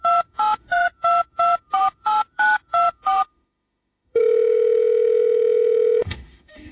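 Touch-tone telephone keypad tones: ten quick dialled digits, each beep a different pair of notes, then a steady phone tone for about two seconds that cuts off suddenly with a click.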